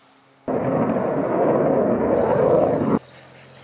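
Jet fighter's engine noise, a loud rushing roar that starts suddenly and cuts off just as suddenly about two and a half seconds later.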